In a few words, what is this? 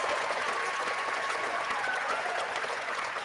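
audience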